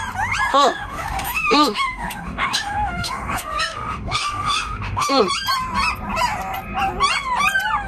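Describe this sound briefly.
Young puppies whining and squealing almost without pause: several high, wavering cries overlap one another.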